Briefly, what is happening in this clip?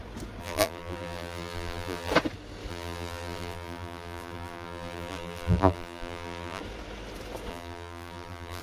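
Scattered light knocks and clicks of food and a utensil being handled against a glass baking dish on a kitchen counter, over a steady low hum.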